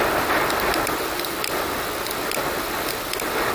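About a dozen sharp, short clicks at uneven intervals, made while lighting the fuses of firecrackers taped to a small toy airplane, over faint wind noise.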